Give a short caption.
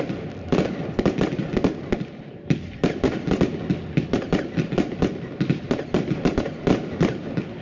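Fireworks bursting in quick succession: a dense, irregular string of sharp bangs and pops that never lets up.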